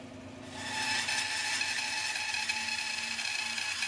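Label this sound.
bandsaw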